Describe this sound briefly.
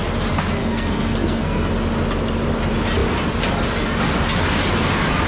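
A heavy engine running steadily with a low hum, under continuous rattling and clattering.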